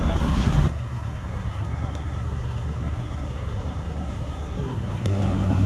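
A vehicle engine running steadily, a low hum. It drops quieter at a cut about half a second in and comes back louder and fuller at another cut near the end.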